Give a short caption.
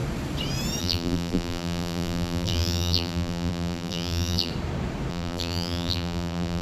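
Caged canary-finch hybrid (a 'mixto') singing.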